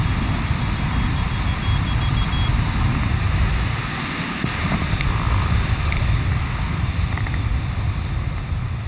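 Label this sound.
wind noise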